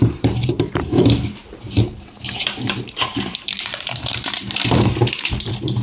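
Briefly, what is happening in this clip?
A plastic slime tub being handled and unwrapped by hand: plastic crinkling and tearing, with many irregular knocks and taps of the tub and fingers on the tabletop.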